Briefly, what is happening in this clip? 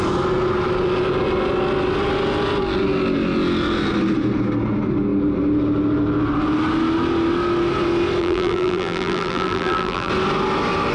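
Race truck's engine heard from inside the cab, running hard under racing load.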